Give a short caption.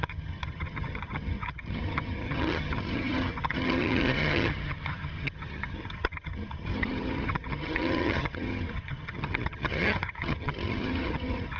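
Dirt bike engine heard from the rider's helmet, revving up and falling back over and over as the throttle is worked along a rough trail, with many short knocks and clatter from the bumps.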